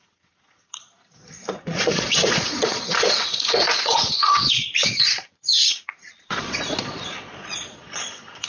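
Young long-tailed macaque screaming: a run of high-pitched screams from about one and a half seconds in, then a string of short repeated squeals, about two to three a second.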